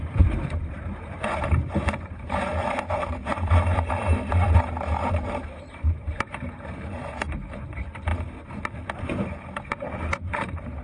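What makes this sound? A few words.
sailboat hull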